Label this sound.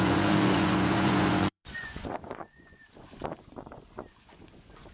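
outboard motor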